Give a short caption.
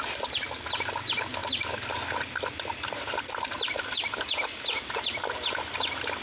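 Two puppies eating rice from a plastic bowl, with rapid small chewing and lapping clicks.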